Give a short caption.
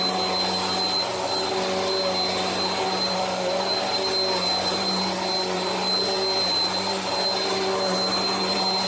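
Bissell PowerForce Helix upright vacuum running on carpet: a steady high motor whine over a lower hum that wavers slightly as the machine is pushed back and forth.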